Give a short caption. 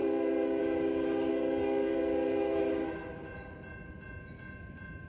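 CSX freight locomotive's multi-note air horn sounding for a grade crossing.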